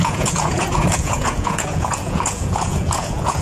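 Hooves of a pair of carriage horses clip-clopping on an asphalt street at an even pace, about three to four hoofbeats a second.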